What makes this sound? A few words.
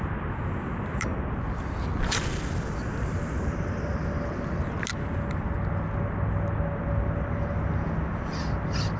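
fishing reel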